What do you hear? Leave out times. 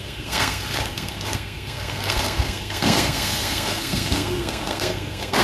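Folded cotton sarees being handled on a cloth-covered surface: fabric and packaging rustling.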